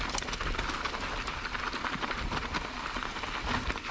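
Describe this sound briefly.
Mountain bike being ridden over a dirt and rocky trail: tyres crunching on gravel and the bike rattling, with wind buffeting the camera microphone.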